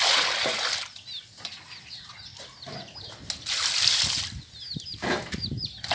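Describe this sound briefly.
Hands sloshing and splashing skinned frogs in a steel basin of water as they are washed, in many short splashes.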